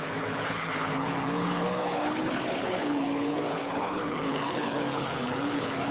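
Mega truck engine running hard through a race pass down a dirt track, a loud continuous drone with wavering pitch.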